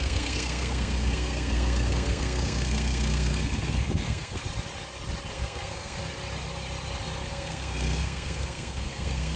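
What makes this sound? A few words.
snow blower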